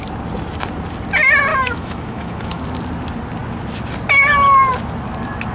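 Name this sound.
cat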